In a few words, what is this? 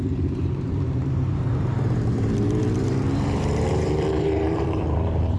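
car engine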